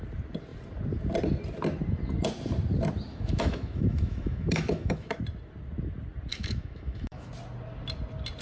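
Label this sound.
hacksaw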